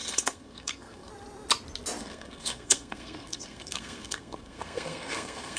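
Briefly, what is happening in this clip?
Biting and chewing corn on the cob: an irregular run of sharp, crisp crunches and mouth clicks.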